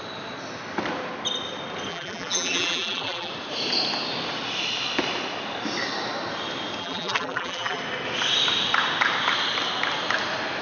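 Table tennis rally: the celluloid ball clicking off the paddles and the table at irregular intervals, with short high squeaks from shoes on the hardwood floor. A quicker run of light clicks comes near the end.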